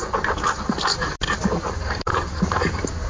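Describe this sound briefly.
Close-miked chewing and wet mouth sounds of a person eating rice and curry by hand, a steady run of small crackles and smacks, with the soft squish of fingers working rice and curry on the plate.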